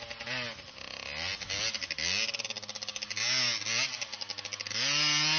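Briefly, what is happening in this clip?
Small motorcycle engine revving up and falling back over and over as the throttle is worked, with several loud bursts of rushing noise.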